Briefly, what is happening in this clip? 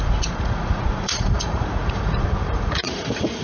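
Steel hand tools clinking and clicking as a breaker bar and socket are handled and fitted onto a car's pulley bolt.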